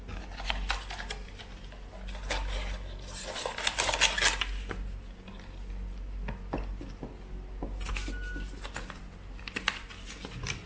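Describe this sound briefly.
Clear plastic clamshell packaging crackling and clicking as it is handled and opened.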